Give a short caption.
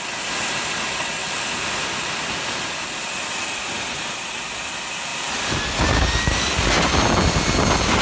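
JetCat P20 micro jet turbine running on a test stand: a continuous high whine over rushing exhaust.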